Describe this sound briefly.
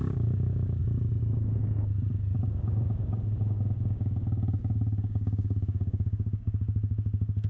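RPS Condor 150cc Honda Grom-clone motorcycle with a loud aftermarket exhaust, ridden along: a steady, loud engine note that dips and shifts in pitch several times with throttle and gear changes.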